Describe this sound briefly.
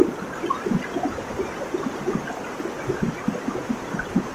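Mountain stream flowing over rocks in small cascades: a steady wash of water with constant small gurgles and splashes.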